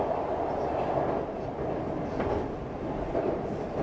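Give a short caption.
Moscow metro 'Moskva-2020' train heard from inside the passenger car while running: a steady rumble of wheels and running gear, with occasional clicks of the wheels over rail joints.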